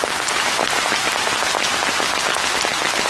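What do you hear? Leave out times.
Steady rain, with many close individual raindrops striking distinctly over an even hiss of falling rain.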